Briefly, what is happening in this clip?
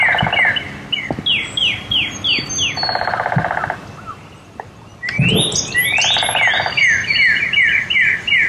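Birdsong.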